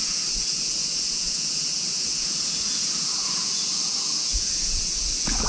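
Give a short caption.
Steady high-pitched chorus of cicadas.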